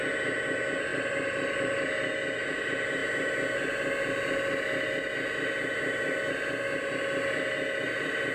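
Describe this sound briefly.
Hydraulic pump of an RC Hitachi Zaxis 330 excavator running steadily under load as the excavator swings and moves its boom, a constant high whine over a fast buzz.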